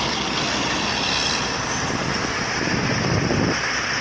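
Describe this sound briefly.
Diesel tractor-trailer semi-trucks passing close by, engines running and tyres rolling on the road in a steady rush of traffic noise.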